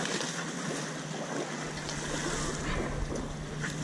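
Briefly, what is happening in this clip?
Wind gusting across the microphone over small waves lapping at a lake shore.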